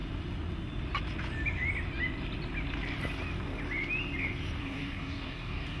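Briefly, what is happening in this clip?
Jeep Cherokee's 2.2-litre diesel engine pulling away and fading into the distance, leaving a quiet forest background with short bird chirps.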